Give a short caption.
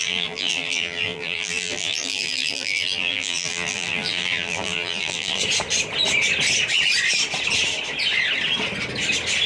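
Many caged birds chirping together: a dense, unbroken chatter of high, overlapping calls.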